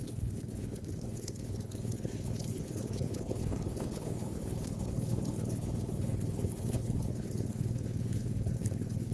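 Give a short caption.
A vehicle engine running steadily with an even low hum.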